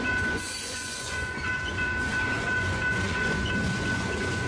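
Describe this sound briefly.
Loaded coal hopper cars of a long freight train rolling past close by, wheels clattering over the rail joints in a steady rumble.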